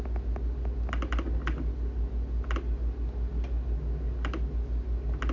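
Sparse typing on a keyboard: short clusters of key clicks about once a second, over a steady low hum.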